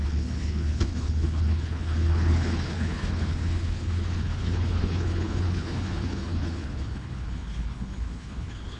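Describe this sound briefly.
Alstom Citadis 302 tram running into the stop.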